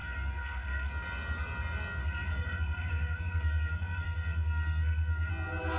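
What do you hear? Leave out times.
Diesel locomotive's low engine rumble from an approaching train.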